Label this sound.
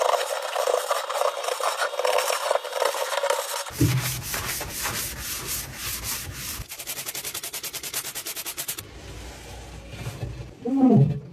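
oven scrubbing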